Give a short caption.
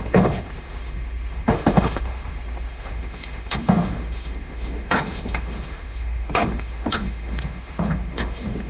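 Knife chopping vegetables on a wooden cutting board: irregular sharp knocks of the blade against the board.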